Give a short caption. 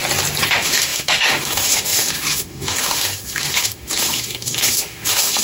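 Silicone spatula stirring chunky potato salad with mayonnaise in a plastic bowl: faint, irregular wet mixing and scraping sounds.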